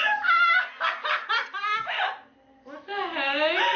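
Young women laughing hard: quick high-pitched giggling bursts, a short break about two and a half seconds in, then a long, wavering high-pitched laugh near the end.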